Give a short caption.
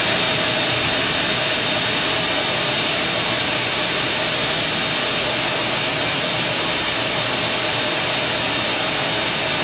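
Ryobi cordless drill spinning the sanding drum of a homemade mini drum sander, running steadily with a hum of several tones as a strip of wood is fed under the drum.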